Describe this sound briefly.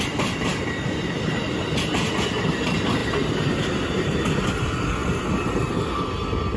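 Amtrak passenger coaches and a baggage car rolling past at close range: a steady rumble of wheels on rail, with repeated sharp clicks as the wheels cross rail joints.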